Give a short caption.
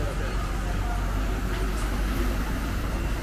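City street background: a steady low rumble of traffic with indistinct voices.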